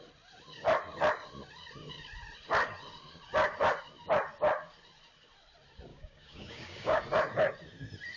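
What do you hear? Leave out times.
Dogs barking in loud, sharp volleys.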